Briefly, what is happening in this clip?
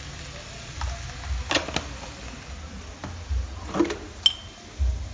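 Crab pieces with spring onion sizzling steadily in a hot pan.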